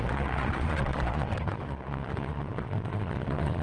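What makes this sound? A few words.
wind and rain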